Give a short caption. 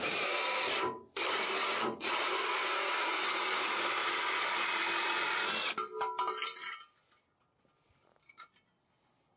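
Reciprocating saw cutting through a steel front frame rail.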